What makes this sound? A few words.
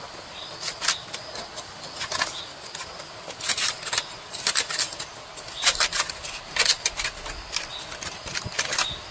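clicks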